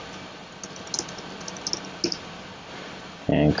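Computer keyboard keys and mouse clicks: a scattered handful of light, irregular clicks over about a second and a half, as text is typed into a web form and a button is clicked.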